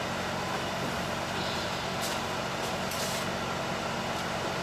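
Steady low hum and hiss of a running kitchen appliance, with a couple of faint clicks a little past the middle.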